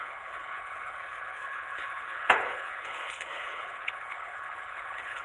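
Brake caliper parts being handled by hand, with one sharp knock about two seconds in and a few faint clicks over a steady hiss.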